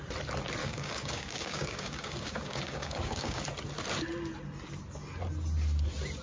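Clear plastic packaging crinkling and rustling as a new keyboard and its manual are handled in their bags, with a brief low rumble about five and a half seconds in.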